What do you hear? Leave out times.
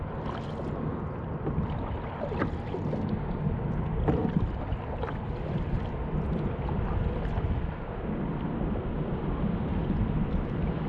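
Lake water lapping and slapping against a moving kayak's hull in a steady rush, with scattered small splashes and clicks.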